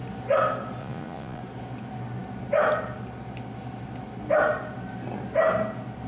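Dog barking: four single barks, one to two seconds apart.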